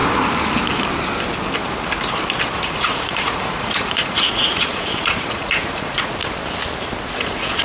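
Pot-bellied pig eating from a plastic bowl: chewing with a run of short, sharp, irregular crunches.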